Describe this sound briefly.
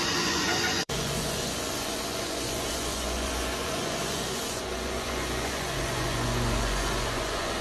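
Belt grinder running with wooden knife handle scales pressed against the abrasive belt: a steady, loud grinding hiss over the motor's low hum.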